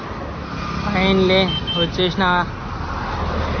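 Road traffic on a multi-lane highway: cars driving past with a steady rumble of engines and tyres, a little stronger near the end.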